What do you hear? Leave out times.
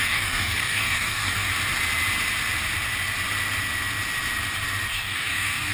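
Zip-line trolley running down the steel cable at high speed, with wind rushing past the camera and a faint pulley whine that slowly falls in pitch; the whole noise fades as the rider slows.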